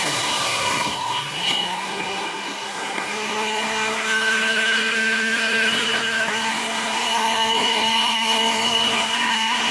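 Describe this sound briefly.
Electric juicer motor running with a steady high whine.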